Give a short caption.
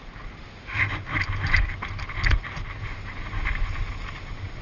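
Mountain bike rolling fast down a rocky dirt trail: uneven tyre rumble and rattling with scattered knocks as it goes over rocks, and wind on the microphone. One sharp knock.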